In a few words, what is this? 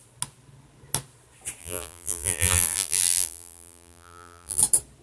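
handling noise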